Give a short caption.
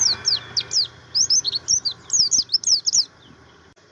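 Pleci buxtomi white-eye singing.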